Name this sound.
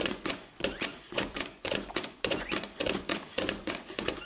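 baby jumper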